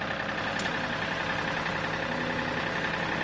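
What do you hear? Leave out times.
An engine running steadily at idle, an even hum with no changes.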